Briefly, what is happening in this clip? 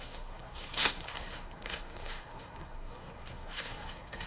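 Trading cards being handled and flipped through by gloved hands, with foil pack wrappers crinkling: a string of short sharp clicks and rustles.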